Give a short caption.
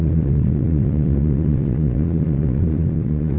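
Boeing 737-800's CFM56-7B turbofan engines at takeoff thrust, heard inside the cabin over the wing: a steady, loud roar heaviest in the low end, through the takeoff roll and liftoff.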